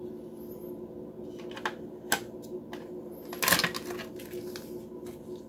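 Handling noises: a few light clicks, then a louder short clatter a little past the middle, followed by a few faint ticks, over a steady low hum.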